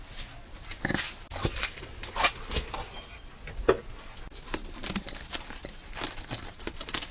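Plastic film crinkling and rustling in a run of short, irregular crackles and tearing noises, from cling film and plastic packing sheets being handled.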